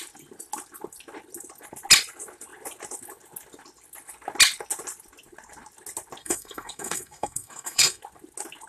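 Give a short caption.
Great spotted woodpecker pecking in a wooden feeder tray of sunflower seeds.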